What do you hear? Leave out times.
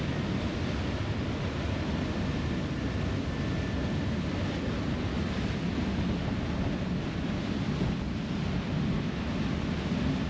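Harbour ferry underway at speed: a steady low rumble of its engines under the rush of its wake churning at the stern, with wind buffeting the microphone.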